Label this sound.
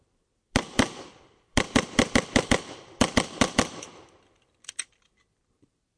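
pistol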